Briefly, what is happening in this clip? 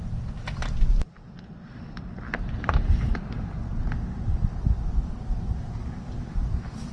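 Hand work on a Mercedes W123 front wheel hub.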